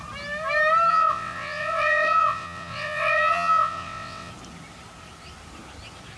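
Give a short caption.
Indian peafowl (peacock) calling.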